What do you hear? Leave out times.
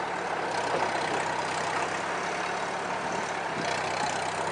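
Small beach tractor's engine running under changing load, its note stepping up and down as it works a motorboat on the sand.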